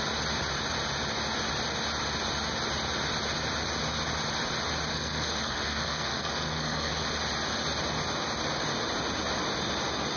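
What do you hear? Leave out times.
Hand-held pneumatic rock drills (stopers) drilling bolt holes into the rock, giving a loud, steady din of drilling and compressed-air exhaust hiss.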